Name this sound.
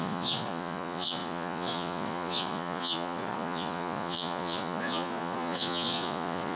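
sparrow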